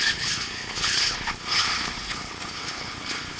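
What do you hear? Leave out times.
Mountain bike riding down a rough dirt singletrack: the bike rattles and the tyres rush over the ground in uneven surges.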